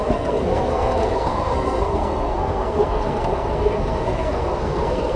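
Radio-controlled model Caterpillar 740 articulated dump truck driving: a steady mechanical running sound from its motor and drivetrain.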